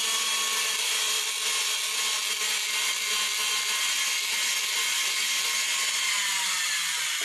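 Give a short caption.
Rotary tool's bur grinding the edge of a sterling silver piece. A few light clicks.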